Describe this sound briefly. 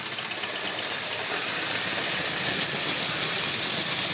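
Hornby 00-gauge model locomotives with 0-6-0 chassis running on the track with their wagons: a steady whirr of small electric motors and fine rattling of wheels on the rails, swelling and fading gently as the trains come near and go by.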